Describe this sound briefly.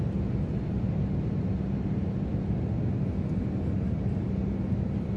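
Airliner cabin noise in flight: the steady rush of engines and airflow, with a low hum underneath.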